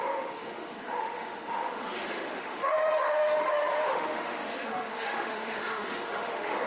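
A dog yipping and barking as it runs an agility course. A louder, drawn-out cry comes about three seconds in.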